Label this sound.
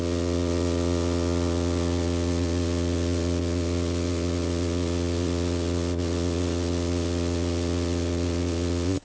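amplifier drone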